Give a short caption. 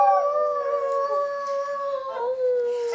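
Two young girls howling like wolves together: long, held howls that overlap, each new one starting with a swoop in pitch.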